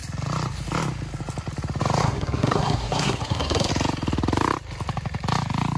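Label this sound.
motorcycle engine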